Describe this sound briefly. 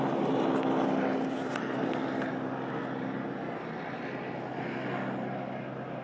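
Police helicopter hovering low overhead.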